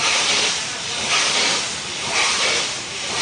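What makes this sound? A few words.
steam locomotive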